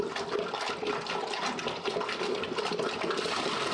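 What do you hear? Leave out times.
Water running and splashing steadily.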